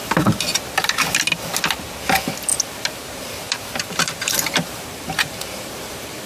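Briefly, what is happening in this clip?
Irregular light clicks, clinks and knocks, some with a brief metallic ring, as of small metal objects being handled and tapped.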